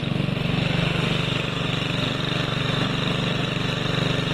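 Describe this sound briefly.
Honda HRM215 Harmony lawn mower's four-stroke engine running steadily: a formerly seized engine, freed up, now running well.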